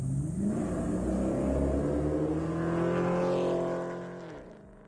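Chevrolet Suburban V8 with long-tube headers, no catalytic converters and a Magnaflow exhaust with a built-in X-pipe, accelerating past. The engine note climbs for about three seconds, then drops in pitch and fades as the truck goes by.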